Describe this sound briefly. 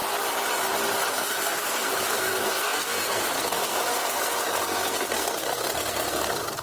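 KTM 250 dirt bike engine running under way, its pitch wavering with the throttle, under heavy wind rush on the helmet microphone.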